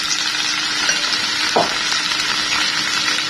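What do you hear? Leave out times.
Salted bitter gourd slices sizzling steadily in hot mustard oil in a pan, stirred now and then.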